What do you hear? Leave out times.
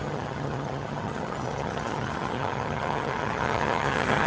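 Freight train cars rolling steadily past.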